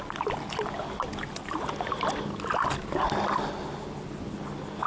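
Small splashes and water sloshing in shallow water, with scattered light clicks and taps, as a freshly caught yellowfin whiting is handled on the line.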